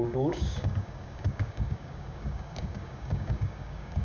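Keys tapped on a computer keyboard in quick, irregular succession as text is typed.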